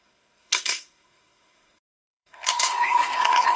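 A single smartphone camera shutter sound about half a second in, from a phone on a selfie stick taking a group photo; otherwise near silence. Near the end, a crowd starts clapping and cheering.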